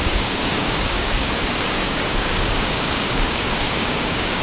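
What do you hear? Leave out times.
Mountain stream water rushing steadily over rocks, an unbroken hiss that holds at the same level throughout.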